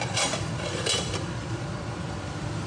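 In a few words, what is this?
pot lid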